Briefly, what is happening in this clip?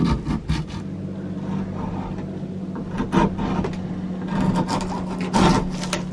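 A homemade draw knife, made from a saw blade, shaving bark off a dried aspen branch in repeated short, irregular scraping strokes.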